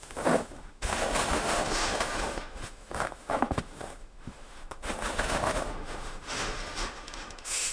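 Loose steel wood screws rattling and shuffling inside a cotton cloth as it is bunched and rubbed to work WD-40 over them. A short hiss of the WD-40 aerosol comes near the end.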